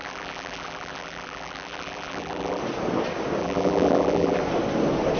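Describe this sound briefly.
Steady rain with rolling thunder.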